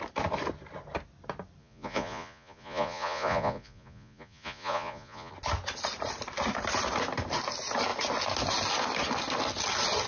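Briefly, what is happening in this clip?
Toy blister packaging being torn open by hand: cardboard backing tearing away from the plastic shell, with crinkling and crackling of the plastic. A few handling knocks come first.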